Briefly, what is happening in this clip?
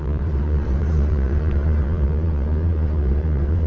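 Steady rumble of a car driving on a motorway, heard from inside the cabin: engine and tyre noise.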